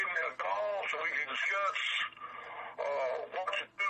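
A voice speaking over a telephone line, faint and thin, cut off above the normal phone band.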